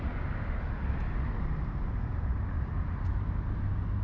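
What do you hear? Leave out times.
City street traffic: cars and other vehicles passing, over a steady low rumble.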